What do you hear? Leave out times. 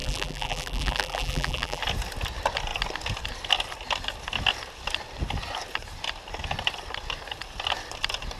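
Cyclocross bike ridden hard over rough, muddy ground: wind buffeting and rumbling on the handlebar microphone, with the bike rattling and its tyres working the dirt.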